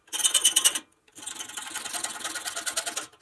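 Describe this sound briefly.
Fast, repeated rubbing strokes of abrasive hand work, in a run of short clips that start and stop abruptly.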